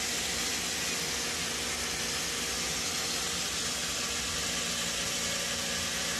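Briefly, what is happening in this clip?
Steady hum and hiss of a powered-up Mazak Integrex 100-IV ST CNC turn-mill lathe running, with a few faint steady tones under the hiss.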